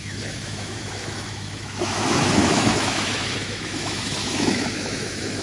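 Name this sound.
ocean waves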